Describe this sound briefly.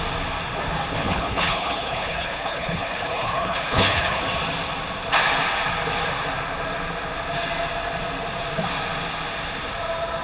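Ice hockey rink sounds: skates on ice, with a steady background hum and several sharp stick or puck knocks.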